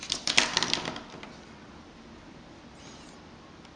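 Light clicks and scratches of small tools and plastic parts handled on an opened-up compact camera, in a quick cluster over the first second and a half.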